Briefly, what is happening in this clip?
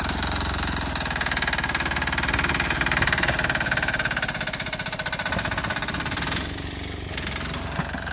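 Six-horsepower single-cylinder air-cooled diesel engine on a Sears garden tractor running steadily while plowing snow.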